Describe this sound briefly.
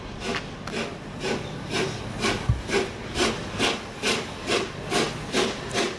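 Peppercorn A1 steam locomotive 60163 Tornado sounds its single-note bell whistle briefly.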